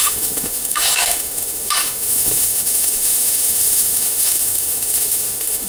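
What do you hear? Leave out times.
Mixed greens thoran with egg sizzling in a metal frying pan while being stirred with a metal slotted spoon.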